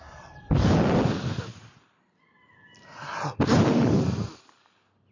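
A man blowing hard into the microphone twice, as a demonstration of a killing breath. The first rush of breath starts suddenly about half a second in. The second builds up and bursts out about three and a half seconds in. Each fades away over about a second.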